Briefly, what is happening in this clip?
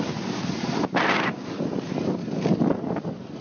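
Wind buffeting a phone's microphone: a steady rumble with several louder rushes.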